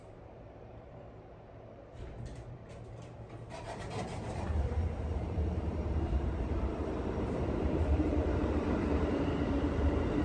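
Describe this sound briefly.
New York City subway train arriving at the platform.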